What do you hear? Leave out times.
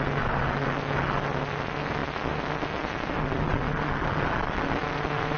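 Fun Cup race car's Volkswagen engine at racing speed, heard from inside the cockpit over a constant rush of road and wind noise.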